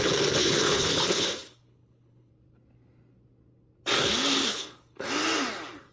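Mainstays personal blender's motor run in three pulses, crushing ice with liquid in its cup: one about two seconds long, then two short ones a few seconds later, the pitch rising and falling with each short press.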